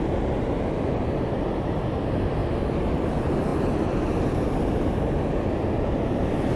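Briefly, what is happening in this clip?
Steady rush of river water pouring over a low concrete dam.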